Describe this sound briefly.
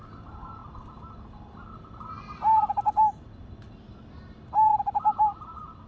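Zebra dove (perkutut) cooing.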